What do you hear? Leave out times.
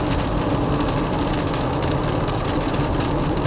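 Cabin noise inside a Subaru Forester X-Break with its 2.5-litre boxer engine, driving at expressway speed on a rain-soaked road: a steady hiss of tyres and spray with a low steady drone.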